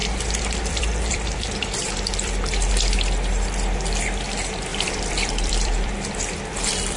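Water running from a tap into a washbasin while a hand is rinsed under the stream, with steady splashing.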